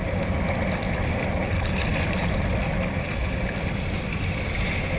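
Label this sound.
waves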